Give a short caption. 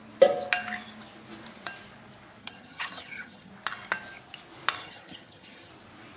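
A wooden spatula stirs food sizzling in a frying pan.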